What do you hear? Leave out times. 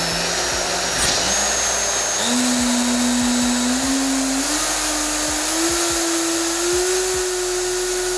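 Makita RP2301FCX plunge router's brushed motor starting at its lowest speed.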